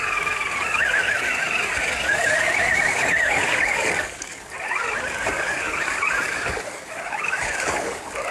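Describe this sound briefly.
RC rock crawler's brushless electric motor and gear transmission whining.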